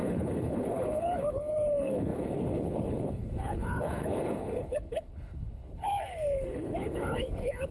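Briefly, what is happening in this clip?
Strong wind buffeting an action-camera microphone on a tandem paraglider as it banks through turns, a loud constant rumble. Over it a woman's voice squeals and exclaims several times, in high gliding cries.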